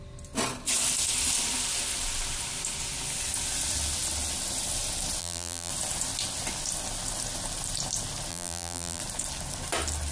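A gram-flour-battered brinjal slice goes into hot oil about half a second in, and the oil then sizzles and bubbles steadily around the frying bajji, with scattered small crackling pops.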